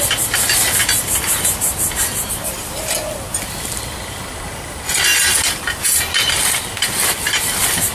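Hand auger post hole digger being twisted into garden soil and mulch: the steel blade scrapes and crunches through the earth in quick gritty strokes. It eases off between about one and a half and five seconds in, then resumes more strongly.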